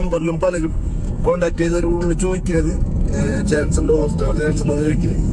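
A man speaking over the steady low rumble of a car cabin while driving, with engine and road noise under his voice.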